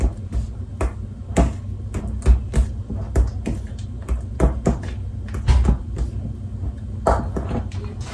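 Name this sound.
spoon and bowl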